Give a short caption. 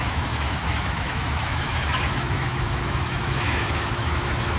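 Garden-hose watering wand spraying a fine shower onto potting soil in plastic tubs: a steady hiss of spray, over a steady low rumble.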